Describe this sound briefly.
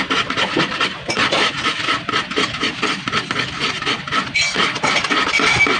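Spatula scraping and stirring through a thick, cooking cornstarch and coconut-milk pudding mixture in a metal pan, in quick repeated strokes. The batter is thickening as it cooks.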